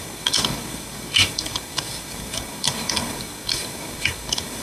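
Clip-on phone camera lens being screwed onto its clip holder: faint, irregular clicks and ticks from the threads and the plastic clip being handled, the sharpest about one and a half seconds in.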